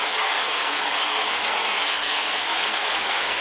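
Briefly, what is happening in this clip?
Steady rushing noise of a flooded river carrying a lahar mudflow, mixed with heavy rain, during torrential rainfall.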